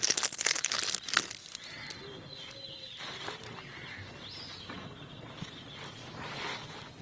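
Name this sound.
plastic bag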